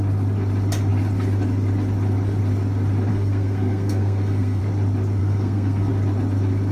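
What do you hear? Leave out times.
Beko BKY 2317 B washing machine's drain pump switching on and running with a steady mains hum, pumping out the wash water.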